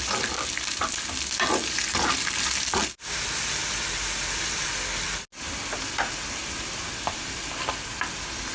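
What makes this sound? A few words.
frying pan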